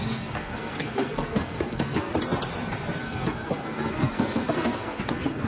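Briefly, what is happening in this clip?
Assembly-line clatter: rapid, irregular clicks and knocks of plastic bumper parts being handled and clipped together, over steady factory background noise.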